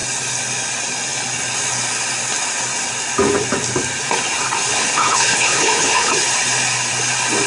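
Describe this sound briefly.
Cut jiló (scarlet eggplant) frying in hot oil with garlic and onion in a pot, a steady sizzle.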